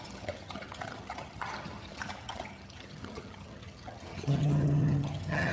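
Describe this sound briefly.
Dogs tearing and chewing a whole raw turkey, with scattered small wet clicks and crunches.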